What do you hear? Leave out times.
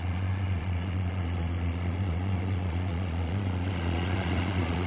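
Combine harvester running steadily with a low engine hum while its unloading auger empties corn into a straight truck.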